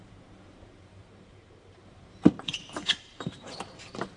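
Table tennis ball clicking off the rackets and the table in a quick rally, starting about halfway in with one sharp hit and then several lighter clicks a few tenths of a second apart.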